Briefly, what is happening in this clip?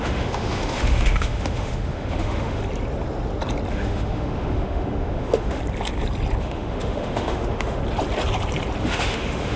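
Steady wind rumbling on the microphone over water washing against jetty rocks, with a few scattered light clicks.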